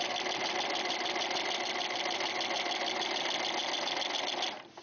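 Toyota FSG325 sewing machine, fitted with a walking foot, stitching a long zigzag through layered fabric at a rapid, even rhythm. It stops abruptly near the end, followed by a faint click or two.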